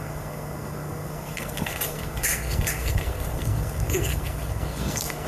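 Small Pomeranian crunching pieces of raw cucumber: faint, irregular crisp clicks starting a little over half a second in.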